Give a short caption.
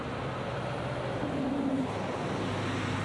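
Steady traffic on a busy multi-lane city road: cars, buses and taxis running past.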